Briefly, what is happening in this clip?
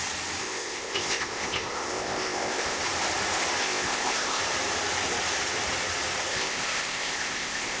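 Water ladled into the closed stone chamber of a Grill'D Violet sauna stove flashing to steam on the hot stones.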